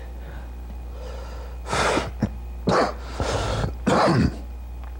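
A man coughing about four times in the second half, short harsh coughs right after drawing on a cigarette.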